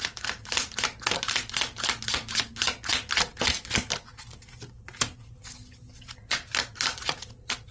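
A tarot deck being shuffled by hand: a quick run of sharp card clicks and slaps, several a second, that thins out about three and a half seconds in for a couple of seconds before the shuffling picks up again.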